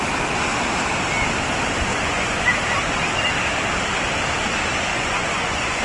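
Surf breaking and washing up a flat sandy beach, a steady rushing wash of waves.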